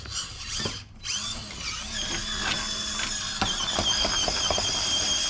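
Small electric motor and gearbox of an FMS FCX18 Chevy K10 RC crawler whining in first gear as it crawls up rocks. The whine wavers in pitch over the first two seconds with the throttle, then holds steady, with a few sharp clicks past the middle.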